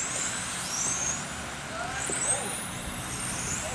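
Several electric RC touring cars on 17.5-turn brushless motors whining high as they race, the pitch rising and falling as each car accelerates and brakes, over a steady low hum.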